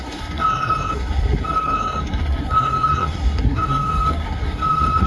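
Vehicle reversing alarm beeping at a single steady pitch, about once a second, each beep lasting about half a second, over a low rumble, with a sharp knock near the end.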